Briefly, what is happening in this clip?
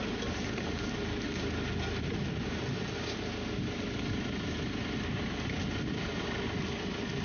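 African elephants grazing in tall grass.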